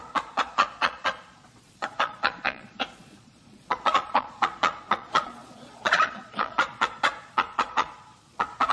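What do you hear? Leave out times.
A chicken clucking in runs of short, quick clucks, about six runs with brief pauses between them.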